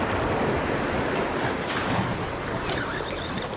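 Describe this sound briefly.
Sea surf washing against jetty rocks, with wind on the microphone.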